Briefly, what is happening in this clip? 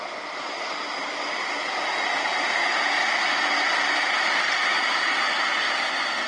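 Light rail tram passing at about 70 km/h.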